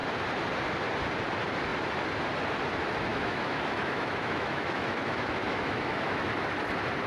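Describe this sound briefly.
Fast-flowing Kunhar river rushing over rocks and stones in a steady, unbroken rush.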